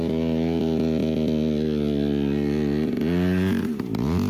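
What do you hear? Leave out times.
TVS Max 100 motorcycle engine revving, its exhaust blown out through a metal loudspeaker horn fitted to the silencer: a loud, buzzy horn-like note that rises and falls many times with the throttle.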